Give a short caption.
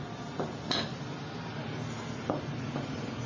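Hammer blows on a steel disc fitted in a motorcycle wheel's drum brake hub, knocking it loose.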